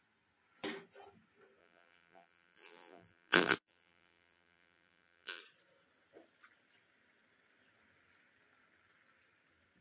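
A steel spatula clanking and scraping against a metal pan of grated carrots, a few sharp strokes with the loudest about three and a half seconds in. From about six seconds in, milk pours into the pan with a faint, steady splash.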